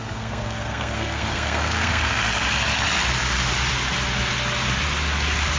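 Tracked sidewalk snowplow's engine running with a steady low drone, and a hiss that swells and fades about halfway through.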